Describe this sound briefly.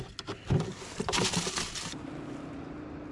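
Irregular knocks and clatter on a plastic cutting board as a freshly caught tarakihi is handled with a pointed tool.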